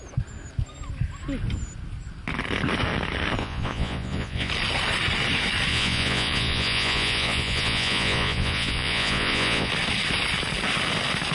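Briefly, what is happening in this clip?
Wooden reindeer sled pushed over snow: the runners hiss and scrape along the crust while footsteps crunch.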